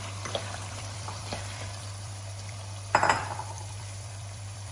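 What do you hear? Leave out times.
A wooden spoon stirring boiled chickpeas into masala gravy in a cooking pot, with scattered knocks and scrapes against the pot.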